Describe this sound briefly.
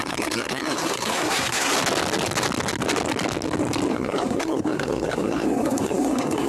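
Cruiser motorcycle riding at road speed: a steady engine hum under a loud, continuous rush of wind and road noise on the microphone.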